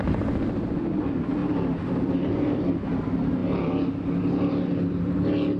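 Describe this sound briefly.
Racing powerboat engines running at high speed.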